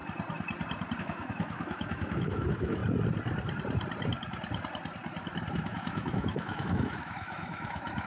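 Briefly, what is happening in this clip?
A two-wheel walking tractor's single-cylinder diesel engine runs steadily with a fast chugging beat while its cage wheels till a muddy paddy field.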